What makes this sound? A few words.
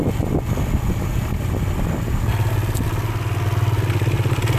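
motorcycle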